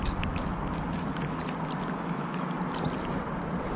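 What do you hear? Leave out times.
Wind rumbling on the microphone over a steady outdoor hiss, with a few faint small ticks and light water sounds.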